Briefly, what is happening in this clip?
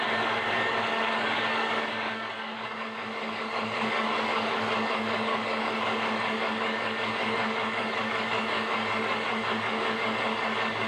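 Panasonic countertop blender grinding a watery spice paste, after a couple of knocks as the jar is set on its base.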